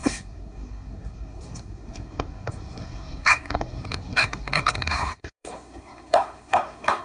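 A Chihuahua making short grumbling vocal noises, a few in a quick cluster about three to four and a half seconds in. After a cut, six loud, short, sharp sounds come in a row, each about half a second after the last.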